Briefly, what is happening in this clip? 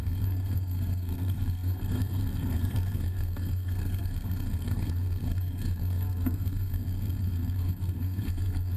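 Steady low wind rumble on a handlebar-mounted GoPro HERO-960's microphone as the bicycle rides along a street, with a haze of road noise.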